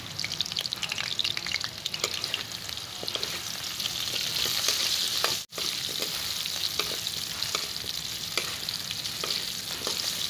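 Potato chunks frying in oil in an aluminium kadai: a steady sizzle with crackles, while a metal spatula stirs them and scrapes against the pan. The sound drops out twice for an instant, just after the start and about halfway through.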